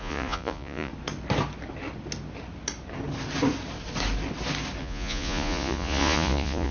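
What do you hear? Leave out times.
Chewing a crunchy cookie: scattered soft crunches and mouth clicks.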